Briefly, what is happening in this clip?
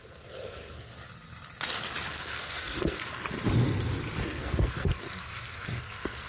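Battery-powered Thomas & Friends toy engine's small gear motor whirring as it runs along plastic track.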